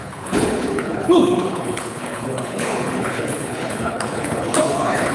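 Table tennis doubles rally: the ball clicks sharply off paddles and the table several times in a large hall, among voices from players and onlookers.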